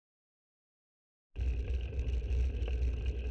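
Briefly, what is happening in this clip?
Wind buffeting a bike-mounted camera's microphone while riding, with tyre and road rumble and a few sharp knocks over bumps.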